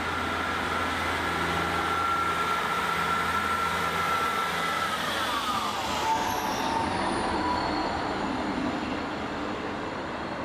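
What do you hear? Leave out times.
Class 158 diesel multiple unit pulling out and running past, its diesel engines and transmission giving a steady whine over a low drone, growing louder.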